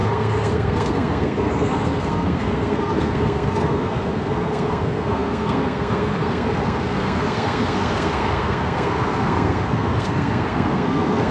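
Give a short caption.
Steady rolling noise of a Surly Bridge Club bicycle riding on paved road, tyre and wind noise on the action camera's microphone, with motor traffic around.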